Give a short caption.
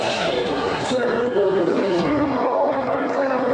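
Live game sound in a large echoing gym: a basketball bouncing on the hardwood court, amid the voices of players and spectators.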